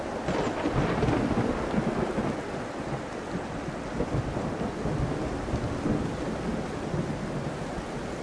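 Steady rain and ocean surf, with a low rumble that swells about half a second in and dies away over several seconds.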